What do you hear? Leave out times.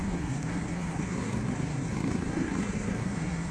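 Small engine of a moving road vehicle running steadily, heard from on board, with road and wind noise.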